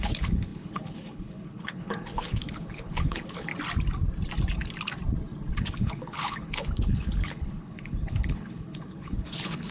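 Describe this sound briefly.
Sea water lapping and sloshing against the hull of a small fishing boat (bangka), over a steady low rumble, with irregular knocks and splashes.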